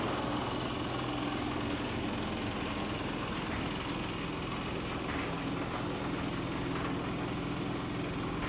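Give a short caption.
Single-cylinder 8 HP diesel engine on a concrete mixer being hand-cranked: regular ticks that come faster and faster.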